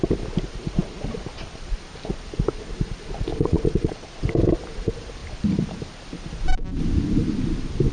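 Underwater sound picked up by a camera below the surface: muffled, low rumbling and crackling of moving water, with a sharp knock about two-thirds of the way through.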